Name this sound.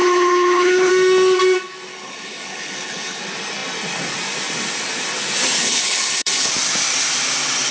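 steam locomotive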